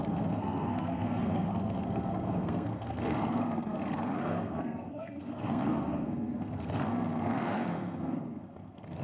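Burnout car's engine revved in short blips while the car stands still, with a rise and fall in pitch about every second or so through the second half.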